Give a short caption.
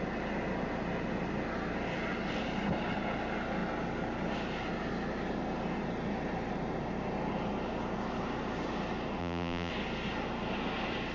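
Propane melting torch burning with a loud, steady rushing roar as it melts brass in a small furnace.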